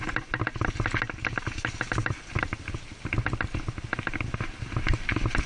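Mountain bike riding down a rough dirt trail: rapid, irregular rattling and knocking as the bike jolts over bumps, over a low rumble of the tyres on the ground.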